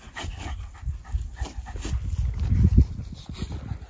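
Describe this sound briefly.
Jack Russell terrier panting while it noses through long grass, with rustling and uneven low thumps.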